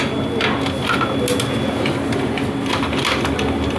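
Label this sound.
tool handling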